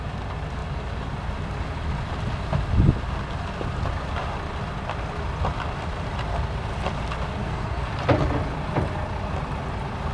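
Samart Kaset Yont Giant sugarcane harvester at work in standing cane: a steady engine drone under a crackling noise, with two louder thumps about three and eight seconds in.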